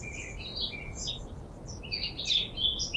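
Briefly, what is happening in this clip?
Several songbirds singing and chirping in overlapping high-pitched phrases, in bouts with short lulls between them.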